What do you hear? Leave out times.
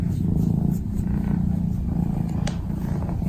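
Black kitten purring steadily while being scratched under the chin.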